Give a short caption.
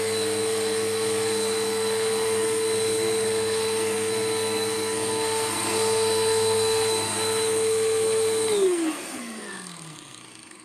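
Bissell Powerforce Helix 1240 upright vacuum cleaner running with a steady motor whine and airflow hiss.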